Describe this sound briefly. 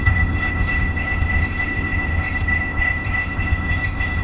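Railroad crossing warning bell ringing steadily, its high ringing tones held without a break, over a low rumble as a train approaches.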